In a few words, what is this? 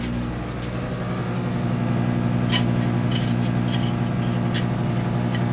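fire alarm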